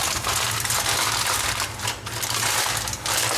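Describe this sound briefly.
Aluminium foil crinkling and rustling in irregular bursts as it is folded and pressed tightly around pieces of fish.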